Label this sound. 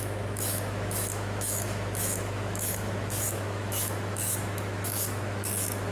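fishing reel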